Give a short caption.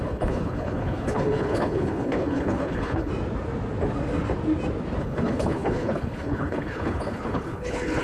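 Freight train passing close by: the lead diesel locomotives' engines rumble past.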